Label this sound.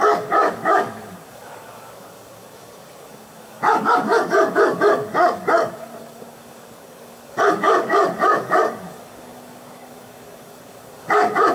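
dog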